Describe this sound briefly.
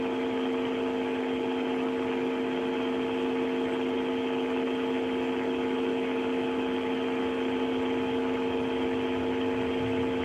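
A steady hum of several unchanging tones over an even hiss, with no change in pitch or level.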